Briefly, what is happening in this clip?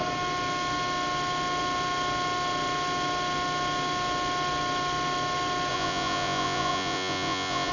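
Hydraulic pump of a 70-ton Betenbender hydraulic shear running, a steady whine of several tones over a hum.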